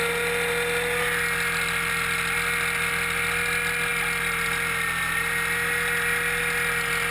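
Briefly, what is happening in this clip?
Fishing trawler's engine and deck machinery running steadily: a constant hum with a steady whine and higher whines that waver slightly in pitch.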